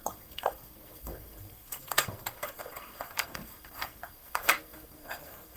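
A person drinking water in a pause, with scattered small clicks and knocks from handling the bottle or glass.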